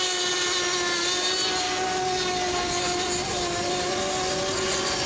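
Several FSR-O 7.5 cc radio-controlled racing model boats running flat out, their small two-stroke engines giving a steady, unbroken whine.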